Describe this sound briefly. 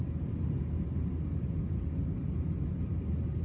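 Cabin noise of an Airbus A319 in its climb after takeoff: the jet engines and rushing air make a steady, deep rumble, with a steady hum over it.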